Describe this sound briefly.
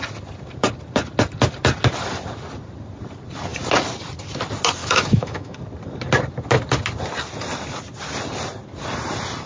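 Handling noise as a brass tube is pushed through the hinge holes of a model plane elevator: faint scrapes, small clicks and rustling.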